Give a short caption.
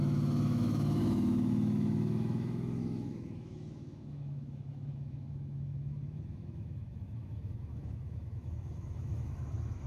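Car engines running at a car meet.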